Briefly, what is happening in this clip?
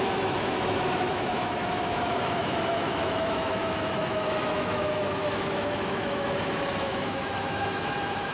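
E3 series Shinkansen train pulling into a platform and braking to a stop.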